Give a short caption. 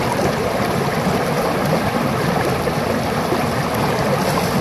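Shallow rocky mountain stream rushing steadily over stones and a small cascade, with a few brief clicks.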